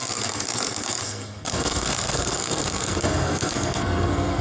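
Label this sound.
MIG welder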